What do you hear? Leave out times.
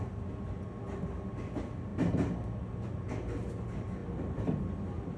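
Meitetsu commuter train running, heard from inside the passenger car: a steady rumble of wheels on rail, with irregular sharp clicks as the wheels pass over rail joints.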